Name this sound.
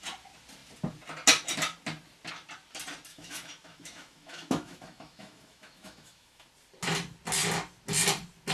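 ratchet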